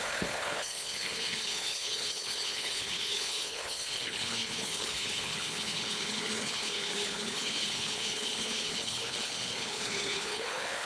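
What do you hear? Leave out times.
Electric angle grinder cutting into the steel shell of an inverter air-conditioner compressor: a steady harsh grinding hiss over the motor's whine, which dips and recovers each time the disc bites.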